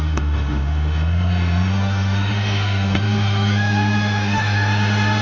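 John Deere 333D compact track loader's diesel engine running hard while the machine pushes a load of dirt, its note stepping up about a second in. A high whine sits over the engine and climbs slightly.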